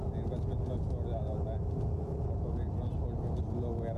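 Bus engine and running gear heard from inside the passenger cabin: a loud, steady low rumble, with a steady hum over it that stops about two-thirds of the way through.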